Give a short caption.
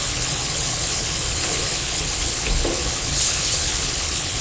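Chopped red onion sizzling steadily in hot oil in a wok over a gas burner. The sizzle starts as the onion goes in and keeps on while it is stirred with a spatula, with a few sharp knocks of the spatula on the pan.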